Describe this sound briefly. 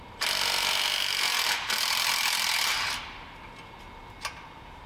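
Power tool, most likely an impact wrench, running in three runs: a short one.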